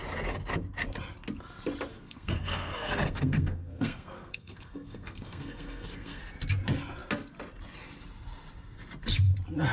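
Utility knife blade cutting and scraping along the edges of rubber stair treads in a bus's steel stairwell, making a run of short scrapes and knocks. A louder scrape and knock comes near the end.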